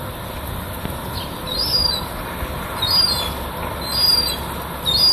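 Juvenile gulls giving short, high-pitched begging calls, four of them about a second apart, as the young birds catch sight of their parents.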